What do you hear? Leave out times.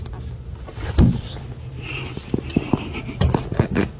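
Scattered sharp clicks and knocks with pauses between them.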